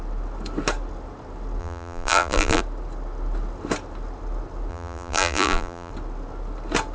Sound effects > Objects / House appliances
A tin valentine's day chocolate box open and close.